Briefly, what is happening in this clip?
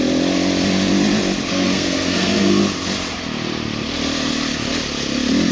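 Honda CRF450 dirt bike's single-cylinder four-stroke engine running under riding, the revs rising and falling again and again through the gears.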